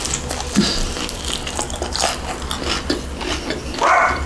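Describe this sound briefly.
Close-up chewing and crunching as a fried taco empanada's pastry shell is bitten and eaten: many small, irregular crackles and wet mouth clicks.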